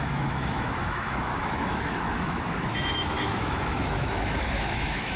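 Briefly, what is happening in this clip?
Steady traffic noise from a busy multi-lane highway: the tyres and engines of many cars, vans and city buses passing continuously, with a low engine drone from a heavier vehicle now and then.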